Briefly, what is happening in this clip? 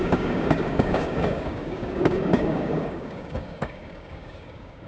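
BR Class 33 diesel locomotive working hard as it draws a train past, its Sulzer eight-cylinder engine growing louder as it approaches.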